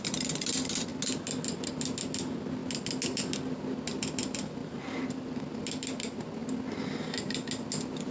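Bursts of rapid, light metallic clicking and rattling from a deployed out-the-front knife's blade being wiggled in its handle, the sign of a loose blade with play in it. The clicking comes in clusters, densest at the start and again near the end, with sparse clicks in between.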